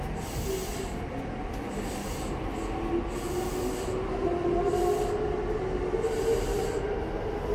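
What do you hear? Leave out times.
Railway noise heard through the open doors of a stopped commuter train car: a steady low rumble.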